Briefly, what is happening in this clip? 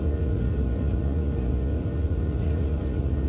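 Boeing 737-700's CFM56-7B jet engines running steadily: a constant deep drone with several steady tones over it, holding the same pitch throughout.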